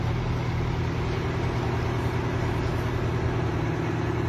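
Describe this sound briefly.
Heavy trucks' diesel engines running as the trucks roll slowly along a street.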